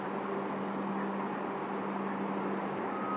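Steady low engine hum over a wash of outdoor noise, with a thin high tone coming in about two and a half seconds in.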